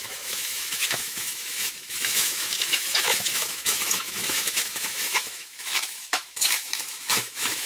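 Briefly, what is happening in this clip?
Packaging crinkling and crackling as a mug is unwrapped by hand, a continuous run of sharp crackles and rustles.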